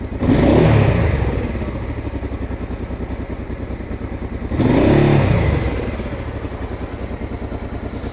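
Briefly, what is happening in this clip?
1998 Honda NT650V Deauville's V-twin engine idling steadily.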